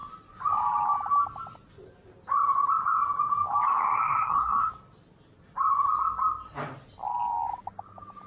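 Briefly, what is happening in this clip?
Zebra doves cooing.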